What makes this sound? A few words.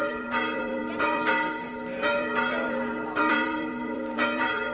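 church bell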